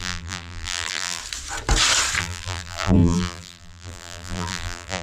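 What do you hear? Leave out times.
Wood being handled and worked: irregular knocks, clatters and scraping.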